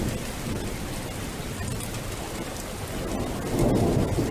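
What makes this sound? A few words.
thunderstorm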